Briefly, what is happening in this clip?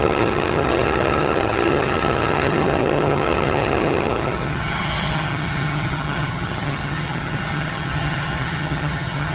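De-icing truck spraying de-icing fluid over a Boeing 737's wing: a steady mechanical engine drone with the rushing hiss of the spray.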